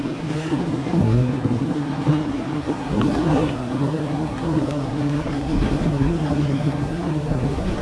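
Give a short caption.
A swarm of wild honey bees buzzing in a steady, continuous drone around an opened nest, with a few short knocks from handling the comb.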